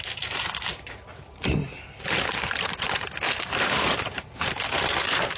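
Plastic bags crinkling and rustling in irregular bursts as a new piston is unwrapped from its blue plastic bag, with one sharp crackle near the end.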